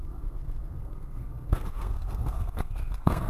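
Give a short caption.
Car crash heard from inside the car: steady engine and road rumble.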